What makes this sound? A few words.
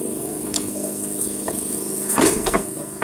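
paving blocks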